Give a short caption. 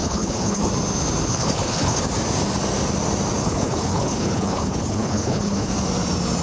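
Motorcycle riding at speed, recorded by an onboard camera: a steady rush of wind noise over a faint low engine hum.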